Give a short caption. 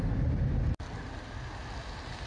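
Low rumble of a car on the move, heard from inside the cabin.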